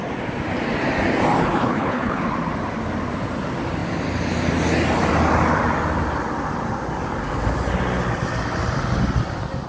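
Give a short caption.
Road traffic: cars driving past one after another on a village street, each passing swelling and fading.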